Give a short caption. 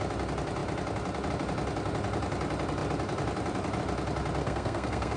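CNY E900 computerized embroidery machine stitching steadily, a continuous fast clatter of the needle bar. It is running a test embroidery after its mainboard was replaced.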